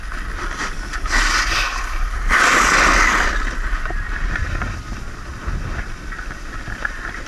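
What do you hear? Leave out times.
Steady hiss and scrape of snow under a rider sliding down a ski slope, swelling and fading with the turns, mixed with wind rushing past the microphone.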